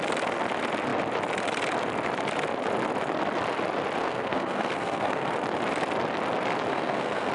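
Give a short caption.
Steady rushing noise of a bicycle ride along a city street.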